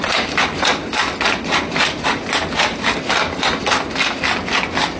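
Hand-twisted pepper mill grinding black pepper: a steady run of rapid clicks, about four to five a second.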